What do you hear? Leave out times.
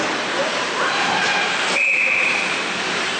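Ice hockey rink ambience in an echoing arena.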